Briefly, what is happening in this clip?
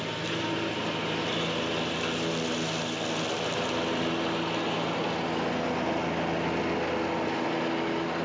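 Scag Cheetah zero-turn mower running steadily, its engine and spinning cutting deck working as it drives through a dense clump of tall, thick weeds.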